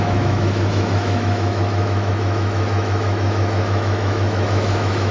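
Passenger elevator giving off a steady low hum with an even hiss over it.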